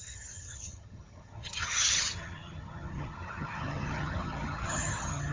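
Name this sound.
marker pen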